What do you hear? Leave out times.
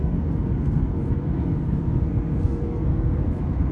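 Steady cabin noise of a Boeing 737 MAX on descent, heard inside the cabin.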